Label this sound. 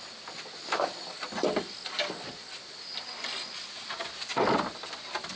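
rooster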